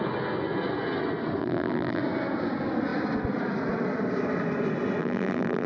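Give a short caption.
Boeing 737-800's two CFM56-7B26 turbofan engines at climb power as the jet climbs out after takeoff: a loud, steady rushing jet noise with faint whining tones running through it.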